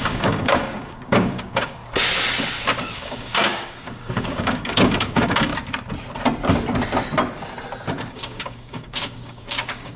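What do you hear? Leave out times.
Hand-work on a heater box under a vehicle's dashboard: scattered clinks, knocks and rustles of parts and fasteners being handled.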